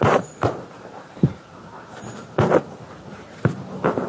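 Five or so short, quiet scratchy rasps of silk embroidery thread being pulled through fabric and lace stitches with a needle, as stitches are made one by one by hand.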